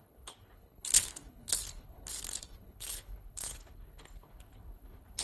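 Ratchet wrench tightening a rocker cover bolt: about six short ratcheting strokes, roughly two a second, then a couple of sharp clicks near the end.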